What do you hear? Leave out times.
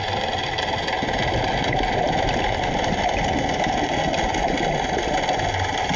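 Muffled underwater sound through a camera housing: a scuba diver breathing through a regulator.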